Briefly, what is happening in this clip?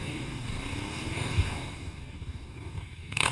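Quad bike engine revving up and down in repeated bursts, blipping the throttle while riding slowly over rough ground. Occasional knocks and clatter come from the machine over the ruts.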